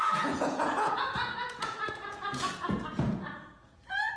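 Hearty, sustained laughter that breaks out suddenly at the start and runs for about three and a half seconds, then a short second burst of laughter about four seconds in.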